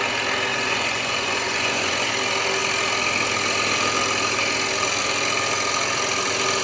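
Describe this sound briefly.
Bowl scraper taking very light finishing cuts inside a wooden bowl spinning on a lathe.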